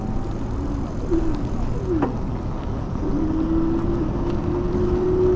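An electric bicycle riding along a paved path: wind rushing over the microphone and tyre noise, with a steady motor whine that rises slightly in pitch from about three seconds in.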